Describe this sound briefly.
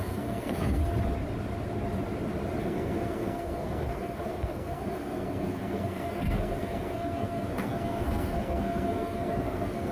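Inside a retrofitted resistor-control Korean Line 1 electric train car.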